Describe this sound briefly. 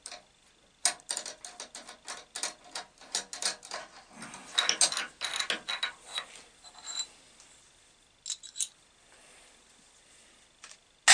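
Steel chuck, arbor and drill spindle being handled and fitted together.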